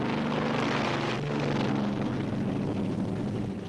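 Aircraft engines droning steadily, with several low pitches over a rushing noise; the pitches shift slightly about one and a half seconds in.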